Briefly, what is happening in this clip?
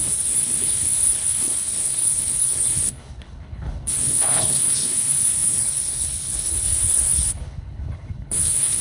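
Airless paint spray gun, a Graco Ultra Max II 490 with a 310 fine-finish tip, hissing as latex paint is sprayed in passes. The hiss stops and restarts several times where the trigger is released between strokes.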